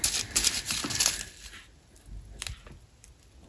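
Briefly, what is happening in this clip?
Small zip-lock plastic bags of square resin diamond-painting drills being handled: the thin plastic crinkles and the tiny drills rustle and click inside, in short bursts.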